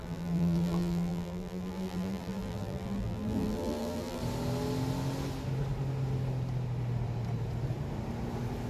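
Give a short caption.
Porsche Boxster 986S's 3.2-litre flat-six engine heard from inside the cabin while driving. It climbs in pitch several times as the car accelerates and settles or drops back in between.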